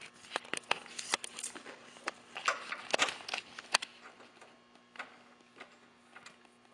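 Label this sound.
bolts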